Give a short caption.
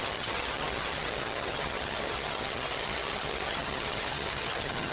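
Very heavy thunderstorm rain pouring down steadily in a dense, even hiss, with a few brief low rumbles.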